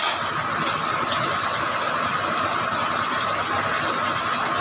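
Tomato-based menudo sauce bubbling hard in a nonstick wok on the stove as it reduces down: a steady bubbling hiss. One short sharp click sounds just after the start.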